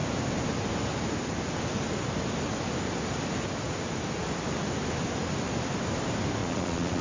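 Steady, loud roar of Niagara Falls at close range, the water crashing onto the boulders at its base.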